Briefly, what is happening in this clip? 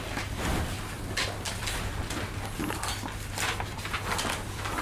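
Scattered rustles and light knocks of paper and books being handled, as in pages being turned, over a steady low electrical hum.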